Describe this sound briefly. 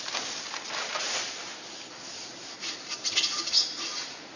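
Stainless-steel paddle mixer churning chili powder into a wet vegetable mash.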